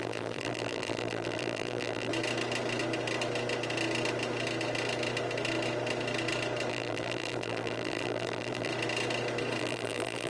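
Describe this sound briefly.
Drill press running steadily while its bit bores into a guitar body's wood, with a continuous motor hum and cutting noise.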